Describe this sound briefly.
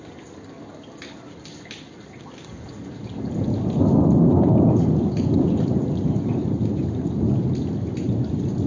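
Thunder.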